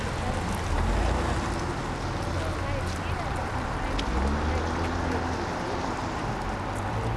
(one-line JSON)
{"title": "Berlin: Vermessungspunkt Maybachufer / Bürknerstraße - Klangvermessung Kreuzkölln ::: 28.01.2013 ::: 16:57", "date": "2013-01-28 16:57:00", "latitude": "52.49", "longitude": "13.43", "altitude": "39", "timezone": "Europe/Berlin"}